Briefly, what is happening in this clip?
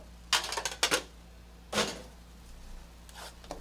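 Handling sounds of a hockey-card box being opened.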